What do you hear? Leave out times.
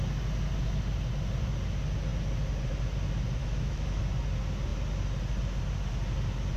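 Piper Cherokee PA-28-150's Lycoming O-320 four-cylinder engine and propeller droning steadily, heard inside the cabin.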